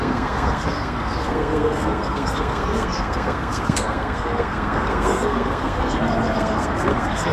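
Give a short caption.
Outdoor football training-ground ambience: indistinct distant voices over a steady background hum.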